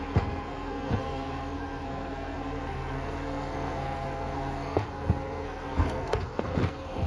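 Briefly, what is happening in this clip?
Side-loader garbage truck running steadily while its hydraulic arm lifts, tips and lowers a wheelie bin.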